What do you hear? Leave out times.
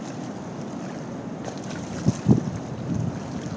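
Wind and small lake waves lapping against a floating wooden dock, a steady wash of noise with gusts on the microphone.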